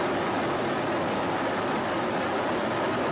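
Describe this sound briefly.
Loud, steady engine drone mixed with a rushing noise, with no letup or change.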